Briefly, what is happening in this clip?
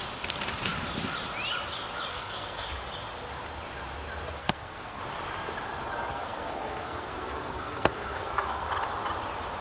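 Eastern wild turkeys calling faintly in short runs of rapid notes, several times over.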